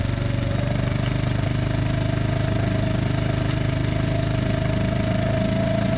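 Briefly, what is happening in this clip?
Engine of a small towing vehicle running steadily at travelling speed while it pulls a chain-link fence drag, weighted with cinder blocks, over a dirt and gravel road.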